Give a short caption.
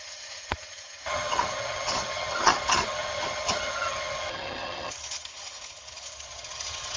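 Electric arc welding on a steel vise screw: the arc crackling steadily, with the sound changing abruptly a few times between takes.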